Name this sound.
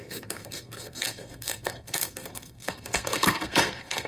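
packaging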